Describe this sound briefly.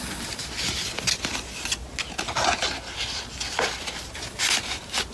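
Paper greeting cards and a paper envelope being handled.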